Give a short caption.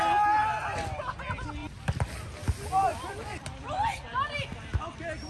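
A grass volleyball rally: several sharp smacks of hands and forearms hitting the ball, with players shouting calls to each other between the contacts.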